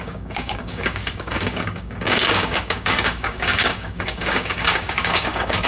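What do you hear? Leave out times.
Plastic bag of potato starch crinkling and rustling as it is handled, opened and tipped over a steel bowl.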